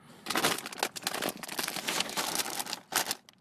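Crinkling and rustling of grocery packaging being handled, dense from about half a second in until about three seconds, then a few scattered clicks.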